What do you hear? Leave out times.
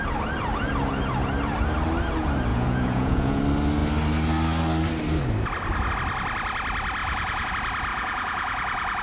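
UK police vehicle sirens, one vehicle after another, loud.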